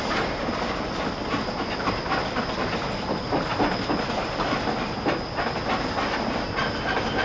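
Railway turntable turning with the Class 52 steam locomotive 52 6106 on its bridge: irregular clanking and rattling over a rumble. A steady high whine runs beneath it, with a light hiss.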